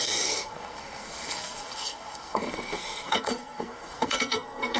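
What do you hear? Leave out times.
Metal pipe and fittings being handled.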